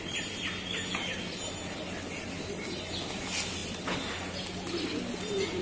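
Feral pigeons cooing, low wavering calls near the end, with a small bird giving a quick run of short falling chirps in about the first second. A steady low hum runs underneath.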